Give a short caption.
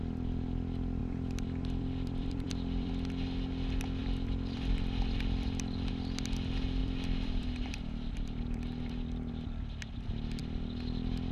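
Yamaha Cygnus 125 cc single-cylinder scooter engine running while riding.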